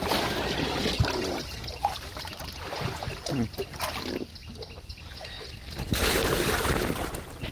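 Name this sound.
fishing net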